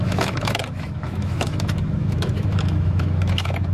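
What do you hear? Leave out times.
Camera wire being pulled through behind loosened plastic car interior trim.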